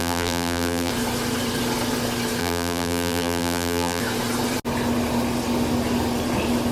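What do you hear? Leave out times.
Shower running: water spraying from an overhead rain shower head onto tile, a steady hiss that builds up as the valve is turned on.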